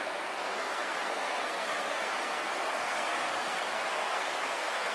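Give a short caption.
Ocean surf breaking and washing up a beach.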